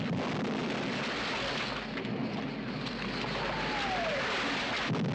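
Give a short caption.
Air raid bombing: a dense, continuous din of bomb blasts and falling debris. Again and again through it comes the falling whistle of a dropping bomb.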